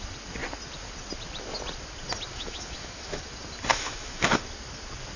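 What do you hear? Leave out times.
Footsteps rustling through dry grass and reeds: a few sharp crunches over a steady background hiss.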